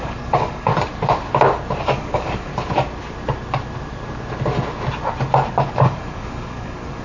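A spoon knocking and scraping against a small container as minced garlic is mixed into powdered seasoning: a run of irregular clicks and taps, loudest about one and a half seconds in and again between five and six seconds in.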